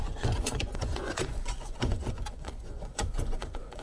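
Irregular plastic clicks and knocks as an aftermarket car stereo in its dash-kit brackets is pushed and worked into the dash opening, with a sharper click about one and a half seconds in.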